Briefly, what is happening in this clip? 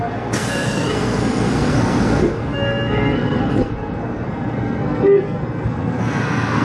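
Subway train standing at a platform in an underground station.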